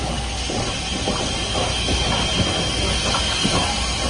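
Steam locomotive No. 89, a 2-6-0 Mogul, rolling slowly with steam hissing and its rods and running gear clanking and knocking irregularly over a low rumble.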